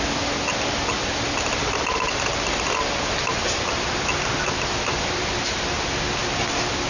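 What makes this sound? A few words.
clicks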